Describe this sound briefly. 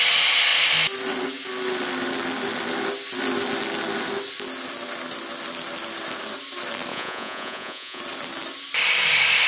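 Angle grinder with an abrasive disc grinding rust off a steel meat cleaver blade: a steady motor whine under a harsh grinding hiss.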